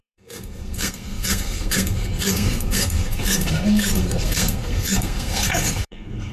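Ginger, onion and tomato being finely chopped with a blade, one sharp cutting stroke about twice a second.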